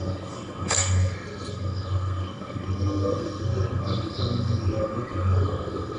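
A single sharp click about half a second in, over a steady low hum, with faint high chirping further on.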